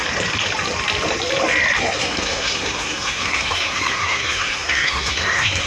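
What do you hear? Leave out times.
Water running and trickling steadily into a pond, with a few faint brief sounds above it.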